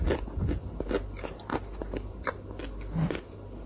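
Close-miked mouth sounds of someone eating chocolate ice cream: chewing and biting, with many sharp wet clicks and smacks. The clicks ease off for the last half second or so.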